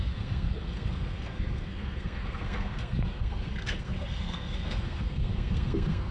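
Wind buffeting the microphone on an open boat at sea, a steady low rumble, with a few brief faint sounds about halfway through and again near the end.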